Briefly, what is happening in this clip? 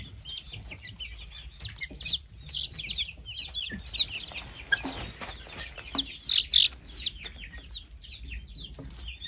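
A brood of three-week-old chicks peeping: a steady stream of short, high, falling peeps from many birds.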